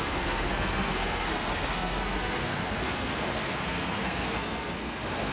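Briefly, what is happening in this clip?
Strong storm wind with rain, a steady rushing noise.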